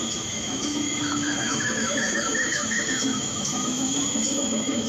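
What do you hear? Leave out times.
Steady, high-pitched drone of insects in the trees.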